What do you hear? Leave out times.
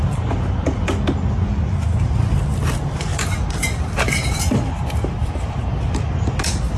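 Scattered metallic clinks and taps of tools and hardware being handled.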